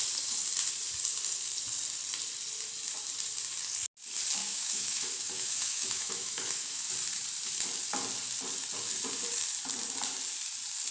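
Chopped onion, green chilli, ginger and garlic sizzling in hot mustard oil in a nonstick frying pan, with a wooden spatula stirring and scraping the pan. The sizzle breaks off for an instant about four seconds in.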